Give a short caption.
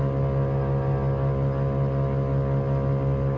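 Wright R-1820 Cyclone nine-cylinder radial engines and propellers of a Boeing B-17G Flying Fortress running steadily at climb power after takeoff, heard from inside the fuselage as a loud, even drone.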